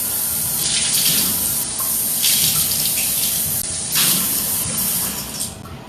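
Kitchen faucet running into a stainless sink while cored bell peppers are rinsed under the stream, the splash swelling several times as the water strikes the peppers; the tap shuts off near the end.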